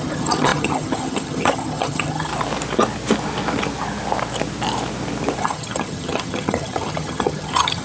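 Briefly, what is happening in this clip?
A person chewing sticky, chewy Swedish candy with the mouth open: irregular wet smacking and clicking, the candy sticking to the teeth.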